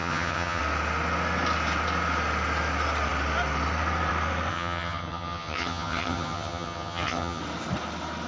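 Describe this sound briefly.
Daewoo excavator's diesel engine running steadily under load, with a steady high whine over its hum and several short knocks as the bucket digs and dumps sandy soil.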